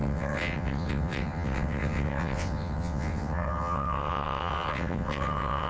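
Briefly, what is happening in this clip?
Backyard hens calling softly.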